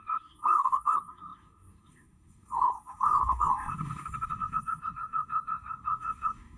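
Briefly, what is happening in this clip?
Zebra dove (perkutut) cooing.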